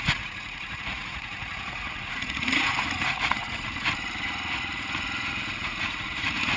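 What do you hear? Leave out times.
Dirt bike running on a rough trail, with wind noise on the bike-mounted camera.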